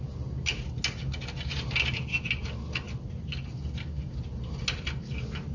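A handful of light metallic clicks and clinks of a nut and small hardware being handled at a car's wheel hub, one of them ringing briefly a little over one and a half seconds in, over a low steady hum.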